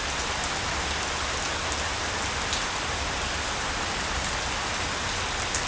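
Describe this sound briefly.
Steady rain falling on grass, an even hiss with a few louder single drop ticks scattered through it.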